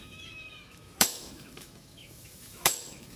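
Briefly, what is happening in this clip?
Sledgehammer blows struck on a top tool held with tongs against a red-hot leaf-spring steel blade on an anvil.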